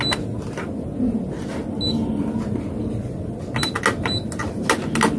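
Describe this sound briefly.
Control panel of a Canon imageRUNNER copier beeping briefly at each press of its touch screen and keypad buttons, about a dozen short high beeps spread out irregularly.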